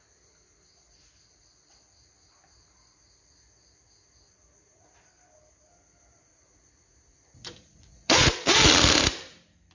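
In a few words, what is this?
power screwdriver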